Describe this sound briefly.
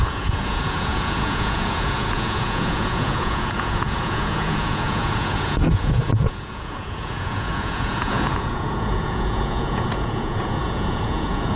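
Steady air hiss of an automotive paint spray gun spraying a panel.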